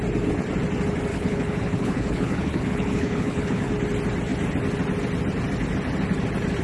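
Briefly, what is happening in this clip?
A boat engine running steadily at one constant speed, with water churning in the fish tank.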